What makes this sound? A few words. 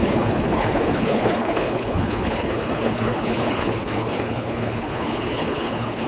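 subway train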